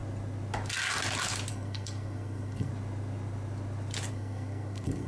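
Fork moving roasted butternut pumpkin slices from a parchment-lined baking tray into a glass bowl: a short scraping rustle about half a second in, then a few faint clicks, over a faint low hum.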